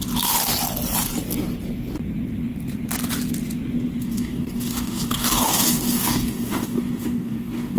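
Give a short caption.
Crisp microwaved lettuce chips coated with parmesan being bitten and chewed.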